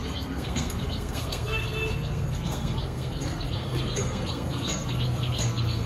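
A small bird chirping over and over, two to three short high chirps a second, over a steady low hum.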